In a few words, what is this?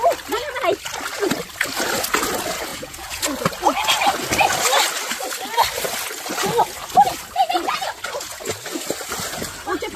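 water splashing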